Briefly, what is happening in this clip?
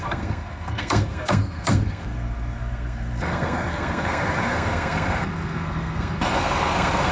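Wood-frame construction work: a quick run of sharp strikes.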